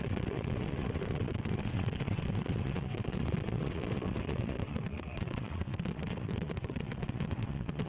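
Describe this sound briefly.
A batteria alla sanseverese fireworks battery.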